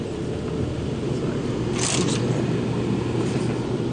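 Steady low hum and rumble of a parked tour bus's running machinery, heard inside the bus, with a brief hiss about two seconds in.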